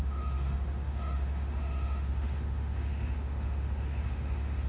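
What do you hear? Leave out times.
Mercedes-Benz MB-trac 1300's six-cylinder diesel engine running steadily, heard from inside the cab; its note shifts a couple of times.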